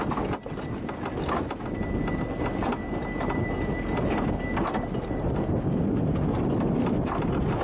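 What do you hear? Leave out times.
Vehicle driving fast over a rough dirt track, its body rattling and knocking with many irregular jolts over a steady rumble of engine and road noise.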